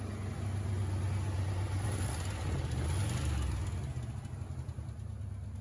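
A 1972 Buick GS 455's V8 engine running, building in revs from about a second in and easing back after about four seconds.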